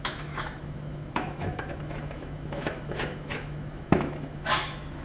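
Stainless steel spice box being handled while spice is taken out: a scattered series of short scrapes and light clinks, with one sharper click about four seconds in.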